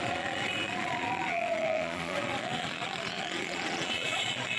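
Street crowd and motorcycles together: many voices shouting over motorcycle engines running past, with several overlapping calls rising and falling in pitch.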